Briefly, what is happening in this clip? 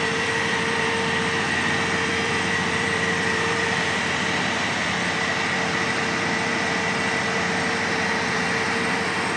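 Steady drone of large Manitowoc crawler cranes' diesel engines and hydraulic drives running during a heavy lift. A mid-pitched hum and a higher whine hold steady throughout.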